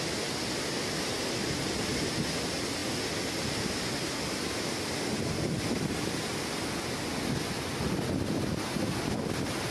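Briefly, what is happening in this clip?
Steady rushing of a fast-flowing, muddy river, with wind buffeting the microphone.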